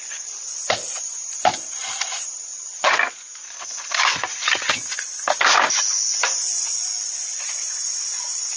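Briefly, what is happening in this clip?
A machete chopping and splitting green bamboo: a long run of sharp, irregular wooden knocks and splintering cracks.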